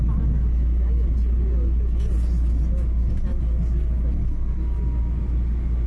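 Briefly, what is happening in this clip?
Cabin sound of an EMU3000 electric multiple unit running and slowing into a station: a steady low rumble from the running gear.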